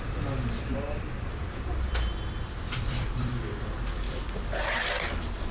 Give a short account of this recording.
manuell bedienter papierschneider im digitaldruck geschäft, soundmap nrw - social ambiences - sound in public spaces - in & outdoor nearfield recordings